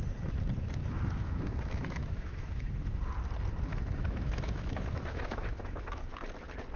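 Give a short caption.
Mountain bike riding fast down dirt singletrack: tyres rolling over the dirt with frequent clicks and rattles from the bike, under heavy wind buffeting on the microphone.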